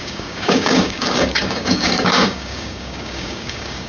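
Metal fly-tying tools clinking and rattling as they are picked up and handled: a cluster of light clicks and jingles over about two seconds, loudest near the end of the cluster.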